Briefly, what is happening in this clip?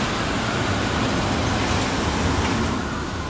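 Fire engine siren wailing in slow rising-and-falling sweeps over the loud rumble of the truck's engine.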